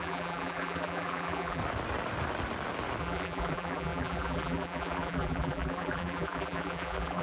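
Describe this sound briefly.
Steady rain falling on a car awning.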